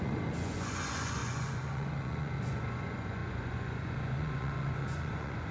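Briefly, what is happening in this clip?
R68 subway car standing at the platform, humming steadily.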